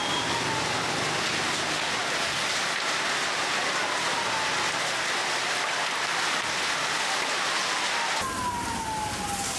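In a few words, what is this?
siren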